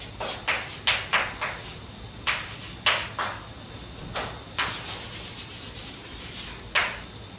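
Chalk writing on a blackboard: a dozen or so short, irregular taps and scrapes, with a pause of about two seconds from roughly four and a half seconds in.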